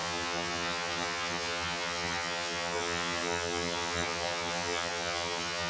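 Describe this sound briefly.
Water pouring over a small weir: a steady, even rush that holds unchanged.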